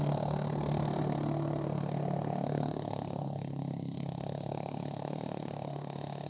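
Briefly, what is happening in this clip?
Small speedboat's engine running at speed as the boat passes.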